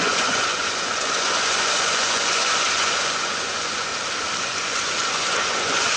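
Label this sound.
ocean waves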